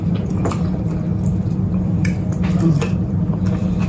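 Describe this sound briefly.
People eating baked chicken and rice: wet chewing and mouth sounds with scattered light clicks, over a steady low hum.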